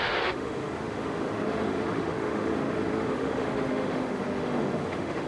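A short hiss, then a steady, even engine hum that holds without change.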